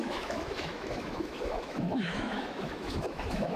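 Wind buffeting the microphone with a steady rumble, over small waves lapping and splashing against the rocks of a breakwater.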